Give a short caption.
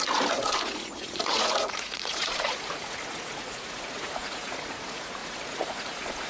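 Water from a garden hose pouring and splashing over a large hanging fish as it is rinsed.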